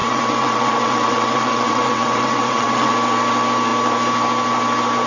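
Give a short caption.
Metal lathe running steadily at slow speed, its motor and drive giving a constant whine and hum, while a chamber reamer cuts into a rifle barrel under flood coolant.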